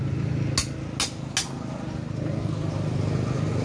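Wooden xiangqi (Chinese chess) pieces clacking onto the board as moves are played: four sharp clicks, three in the first two seconds and one near the end. A steady low hum runs underneath.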